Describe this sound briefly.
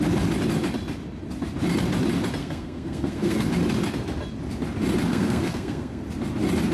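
Freight train of tank cars and covered hoppers rolling past close by.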